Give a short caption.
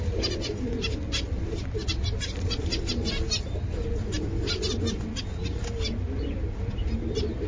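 Pigeons cooing continuously in a low, wavering murmur.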